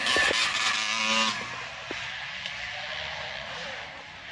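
Dirt bike engine revving hard for about a second and a half, then dropping back to a lower engine drone in the background.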